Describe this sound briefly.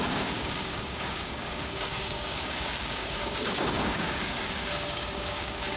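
Truck-mounted Everdigm 56-metre concrete pump running as it pumps concrete up the boom.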